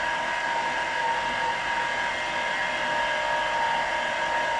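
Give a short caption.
Milling machine spindle running steadily with a steady whine.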